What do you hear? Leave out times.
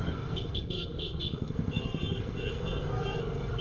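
Motorcycle engine running at low, city-traffic speed among other motorcycles, a steady loud rumble.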